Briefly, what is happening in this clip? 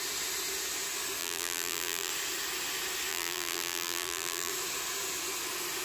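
Carbon dioxide fire-suppression system discharging into a CNG compressor room: a loud, steady hiss of gas rushing out.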